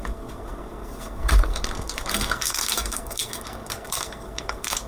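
Pokémon trading cards and a foil booster pack being handled: scattered light clicks and crackling rustles, with a soft thump about one and a half seconds in.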